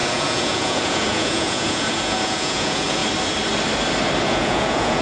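Large industrial oven installation running: a loud, steady rushing machine noise.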